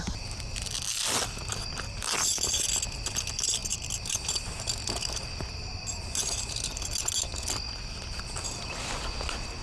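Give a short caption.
A steady, high-pitched chorus of evening insects, crickets or katydids, under short rustles and sharp clicks from fishing tackle being cast and reeled.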